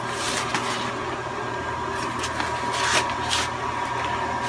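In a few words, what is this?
electrical hum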